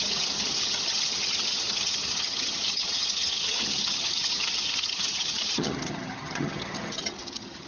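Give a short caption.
Mandu (Korean dumplings) pan-frying in oil on a flat steel griddle, a steady sizzle.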